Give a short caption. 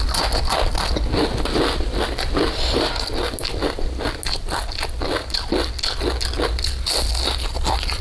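Close-up crunching and chewing as a person bites into and eats a whole fried fish, many irregular crisp crunches.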